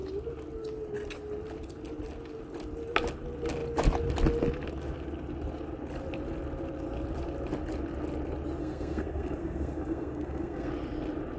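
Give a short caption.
Bicycle rolling over pavement.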